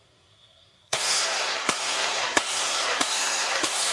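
Remington RM380 .380 ACP pocket pistol fired in quick succession with lightweight 56-grain ARX rounds: a string of sharp shots about two-thirds of a second apart, starting about a second in, each ringing out into the next.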